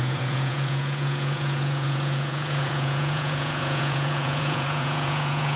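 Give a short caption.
International Harvester farm tractor engine under heavy load pulling a weight-transfer sled.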